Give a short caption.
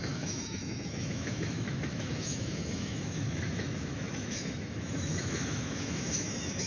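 CSX double-stack intermodal train, container-laden well cars rolling past at speed: a steady rumble of steel wheels on rail, with high-pitched wheel squeal that swells and fades.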